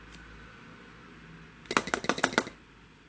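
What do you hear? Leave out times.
Hollow hard-plastic nesting-toy shells clicking and knocking against each other as they are handled.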